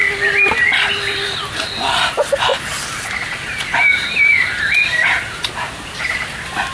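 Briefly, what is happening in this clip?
Forest birds calling.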